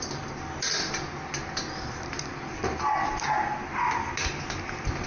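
Irregular metallic clicks and ticks of an Allen key turning the screws of a stainless steel dish rack's brackets as they are tightened, with one louder clack about half a second in.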